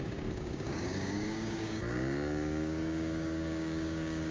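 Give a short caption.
Quad bike engine running hard under throttle.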